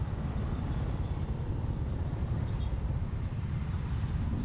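A motorcycle running while being ridden, with a steady low rumble of wind buffeting the camera's microphone.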